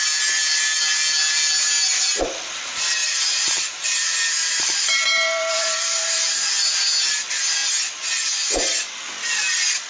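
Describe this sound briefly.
Electric angle grinder grinding the edge of a steel sickle blade: a steady high hiss with a faint motor whine, broken by several brief gaps.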